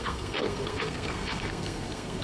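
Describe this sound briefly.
Close-miked eating of crispy fried chicken: irregular crunching and chewing, with the crisp coating crackling as pieces are pulled apart by hand.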